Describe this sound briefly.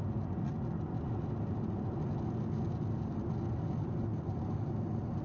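Steady low roar of a Boeing 747-8i cabin in cruise: engine and airflow noise heard from a window seat.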